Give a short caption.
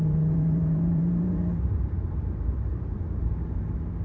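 Porsche sports car driving, heard from inside the cabin: a steady engine and road rumble.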